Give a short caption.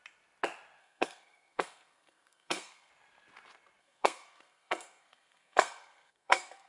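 Axe chopping the branches off a thin dead pole.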